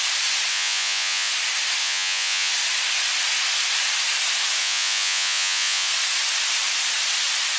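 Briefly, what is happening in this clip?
Waterfall cascading over rock slabs: a steady, close rush of falling water.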